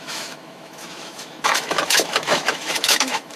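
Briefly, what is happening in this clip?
Irregular clicks and rattles of hands working the worn dashboard controls and interior trim of an old car.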